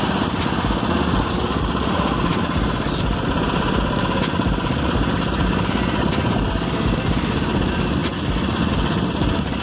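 Small engine of a motorized bicycle running steadily as it rides, with a fast, even buzz.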